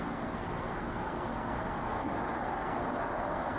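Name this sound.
traffic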